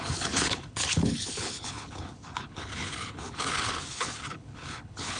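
A hand turning a page of a hardcover picture book: faint rustling and sliding of paper, with a few brief scrapes early on as the page is lifted and laid over.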